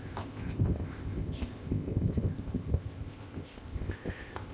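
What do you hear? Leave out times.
Footsteps of a person walking on grass close to the microphone: irregular soft low thuds with a few sharper clicks, over a faint hiss of outdoor air.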